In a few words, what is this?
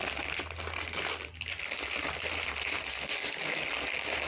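plastic packet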